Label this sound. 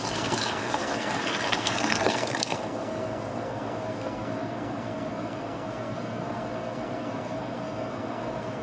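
pouring liquid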